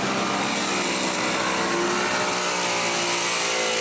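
Off-road vehicle engine running hard under load in deep mud, its pitch rising and falling with the throttle.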